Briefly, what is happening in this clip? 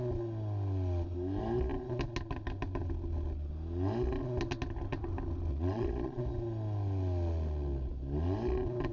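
Resonator-deleted Audi S3 8V facelift's 2.0 TFSI turbo four-cylinder being revved repeatedly while stationary, in Dynamic mode.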